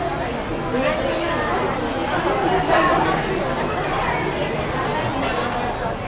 Speech > Conversation / Crowd
250802 120416 PH Rush hour in a Filipino restaurant
Rush hour in a busy Filipino restaurant. I mad this recording in Mang Inasal restaurant, in SM Batangas shopping mall, at lunch time. One can hear lots of customers ordering and paying, while the staff of the restaurant make its best to deliver the dishes on time and satisfy everyone ! Recorded in August 2025 with a Zoom H5studio (built-in XY microphones). Fade in/out applied in Audacity.
restaurant, crowd, busy, dishes, kids, noise, counter, women, people